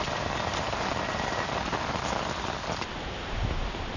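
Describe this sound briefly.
Steady rain falling on a tent.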